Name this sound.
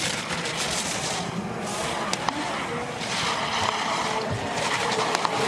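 skis on snow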